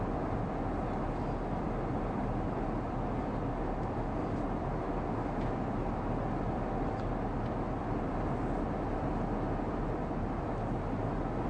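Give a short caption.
Steady in-flight cabin noise of an Airbus A350-900 at cruise altitude: an unbroken rush of airflow and engine noise.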